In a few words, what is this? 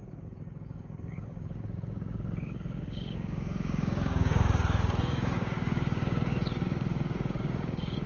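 motorcycle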